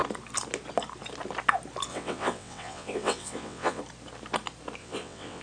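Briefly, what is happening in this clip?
Close-miked, open-mouthed chewing of sticky Swedish candy: continuous, irregular wet smacks and clicks as the candy sticks to the teeth.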